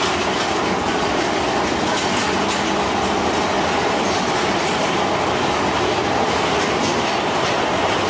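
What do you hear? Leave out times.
Mine-train roller coaster running steadily on its track, its wheels giving a continuous rumble and clattering with faint clicks.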